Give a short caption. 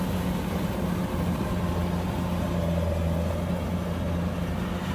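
Kubota DC-105X rice combine harvester's diesel engine running steadily, a constant low drone with no change in speed.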